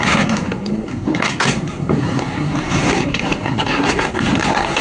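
Paper wrapping of a takeaway nasi padang parcel being unfolded by hand: crinkling and rustling paper, with two sharp, loud crackles about one and a half seconds in.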